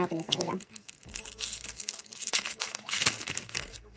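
Foil wrapper of a Pokémon trading-card booster pack being torn open and crinkled: a dense run of crackling and ripping from about a second in until just before the end.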